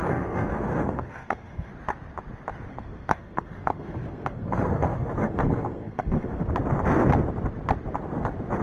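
A horse's hoofbeats on a hard farm track, sharp clicks roughly every half second, under swells of wind rumble on the head-camera microphone.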